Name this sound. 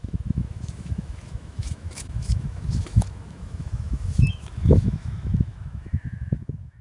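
wind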